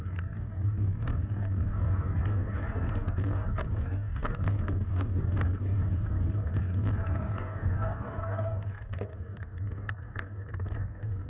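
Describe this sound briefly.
Steady low rumble of wind and tyres, with frequent sharp rattles and clicks, as a bike is ridden over a rough trail.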